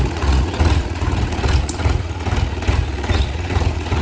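Mahindra Bhoomiputra tractor's diesel engine idling steadily with an even low throb, one short click about two seconds in.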